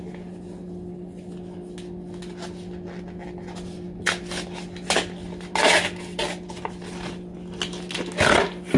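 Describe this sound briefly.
A foil-wrapped block of cream cheese being unwrapped, its foil crinkling and tearing in irregular bursts, with a few clicks and knocks. A steady low hum runs underneath.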